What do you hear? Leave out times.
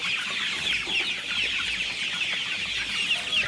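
A large flock of young chickens peeping without pause, a dense chorus of overlapping high chirps with a few lower calls here and there.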